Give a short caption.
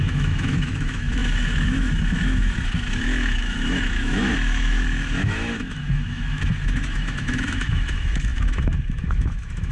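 A motor vehicle's engine running and revving.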